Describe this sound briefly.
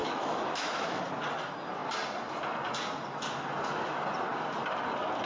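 Aerial tram station machinery: a loud, steady rumble with irregular clacks and knocks as the gondola cabins roll through the station on the cable.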